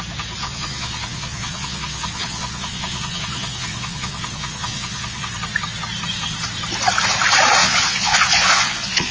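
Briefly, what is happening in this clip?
Shallow muddy water splashing in bursts as a person wades and plunges a woven bamboo fish trap.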